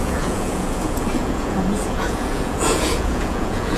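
Steady low room noise with a low rumble, faint murmured voices and a brief hiss near three seconds.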